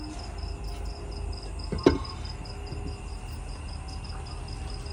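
A cricket chirping: a short high pulse repeating evenly, about four or five times a second. One sharp knock about two seconds in.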